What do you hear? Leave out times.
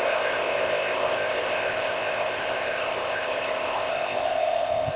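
Sound decoder playing a recorded DR V 100 12 KVD diesel engine running steadily through the G-scale locomotive's speaker, a constant droning whirr.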